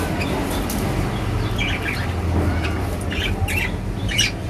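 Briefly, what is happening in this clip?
Caged budgerigars chirping and chattering in short, scattered calls.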